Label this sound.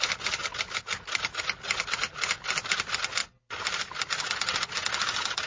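sound effect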